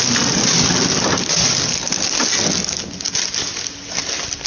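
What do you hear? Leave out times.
KT 350D bread bag filling and sealing machine running, a steady hiss with many sharp clicks.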